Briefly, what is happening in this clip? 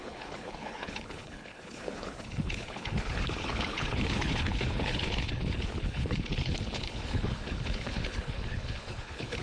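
Mountain bike descending a rough enduro trail: tyres rumbling and crunching over stones, the bike rattling and clattering, and wind buffeting the microphone.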